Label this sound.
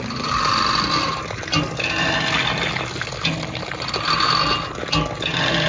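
windmill pump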